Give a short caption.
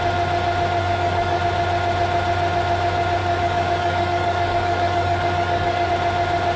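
Metal lathe running at a steady speed with a constant whine from its motor and drive. The cutter is being fed in slowly to touch off on the workpiece.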